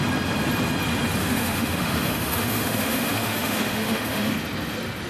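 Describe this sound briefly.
DB Class 151 electric locomotive running light past at speed: wheels rumbling over the rails with a steady high whine above.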